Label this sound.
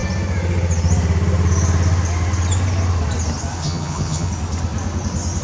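vehicle engine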